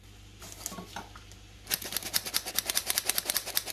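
Hand-operated metal flour sifter working flour into a bowl of batter, giving a fast, even run of clicks that starts about halfway in.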